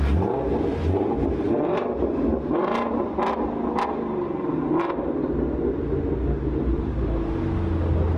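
Ford Mustang Shelby GT350's 5.2-litre flat-plane-crank V8 running as the car rolls slowly into a garage. There are a few sharp pops from the engine or exhaust around the middle, then it settles to a steady idle.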